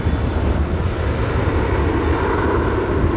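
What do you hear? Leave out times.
Boeing 737-800's CFM56-7B turbofan engines running on the runway.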